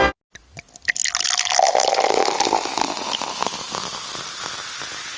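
Beer poured into a glass: a splashy pour that peaks about two seconds in, then a fizz that fades away and cuts off abruptly near the end.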